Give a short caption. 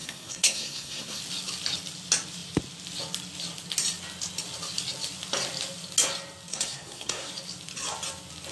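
A spatula stirring and scraping crushed mangodi, onion and potato around a metal kadhai in irregular strokes over a steady sizzle of frying in oil.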